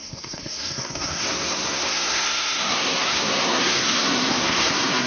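A fighter jet's engine noise as it comes in to land on a carrier deck: a steady rushing that builds over the first two seconds and then holds.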